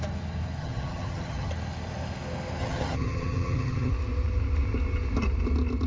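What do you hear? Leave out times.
Bobcat T190 compact track loader's diesel engine running steadily as it pulls a soil conditioner through infield dirt.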